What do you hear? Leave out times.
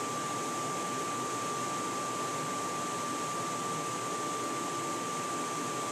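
A forge's electric air blower running, a steady loud rush of air with a high whine.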